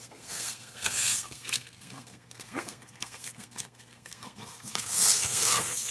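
A sheet of paper rustling and scraping as fingers press and slide it into a small wooden tray, in a few short bursts, the strongest near the end.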